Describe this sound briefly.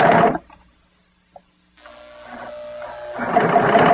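A three-thread serger sewing a rolled hem, running fast with a rapid, even stitching rhythm.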